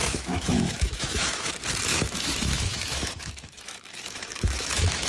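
Clear plastic packaging bag crinkling and rustling as it is handled and pulled off a speaker, thinning out after about three seconds, with a couple of light knocks near the end.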